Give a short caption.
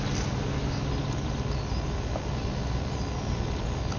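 Steady outdoor background noise with a low hum, and a few brief, faint high bird chirps.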